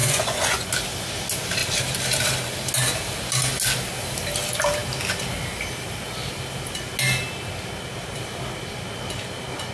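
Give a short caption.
Metal tongs clicking and scraping against a stainless steel pot while turning prawn crackers frying in oil: scattered sharp clinks over a steady low hum.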